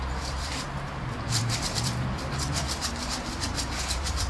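Pug puppy's claws scratching rapidly at a wall: a quick run of light, sharp scrapes at about eight a second, starting about one and a half seconds in, over a steady low hum.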